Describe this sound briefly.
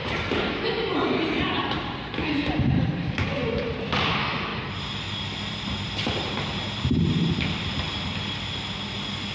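Running footsteps and small dumbbells being set down on a sports-hall floor.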